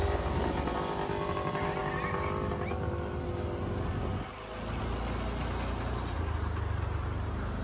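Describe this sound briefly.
Fire engine's diesel engine running steadily, with a deep low rumble.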